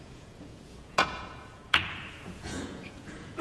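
Snooker break-off: a sharp click of the cue tip striking the cue ball, then under a second later a clack as the cue ball hits the pack of reds. A further knock of balls follows near the end.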